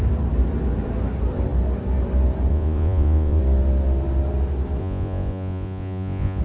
Jacksons Ln, Scarborough, UK - Gold Cup 2020 ...
Gold Cup 2020 ... twins practice ... Memorial Out ... dpa 4060s to Zoom H5 clipped to bag ...
11 September